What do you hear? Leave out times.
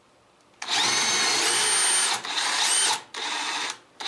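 Cordless drill with a roughly quarter-inch bit boring into a broken steel exhaust stud in a small-block Chevy's cast-iron exhaust manifold, cutting easily.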